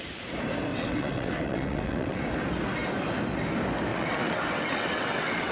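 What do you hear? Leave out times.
Double-stack intermodal freight train rolling past close by: a steady rumble and rattle of the well cars on the rails.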